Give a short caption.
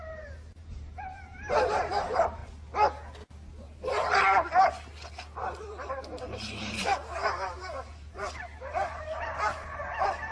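A tethered sled dog whining and yipping while a polar bear wrestles with it in the snow.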